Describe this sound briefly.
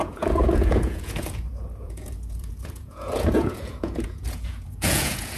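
Clear plastic packaging film crinkling and rustling in irregular bursts as a coffee machine is handled and unwrapped.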